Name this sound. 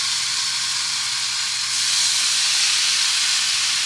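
frying bacon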